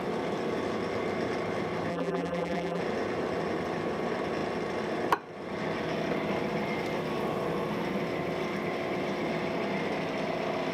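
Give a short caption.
Cam grinder's abrasive wheel grinding a lobe of an FE Ford solid roller camshaft under flowing coolant: a steady grinding hiss over the machine's hum.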